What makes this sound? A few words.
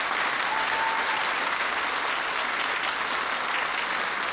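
audience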